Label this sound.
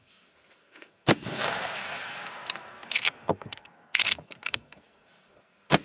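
rifle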